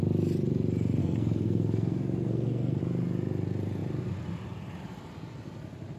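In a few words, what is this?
vehicle engine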